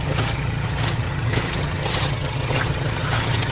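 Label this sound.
car engine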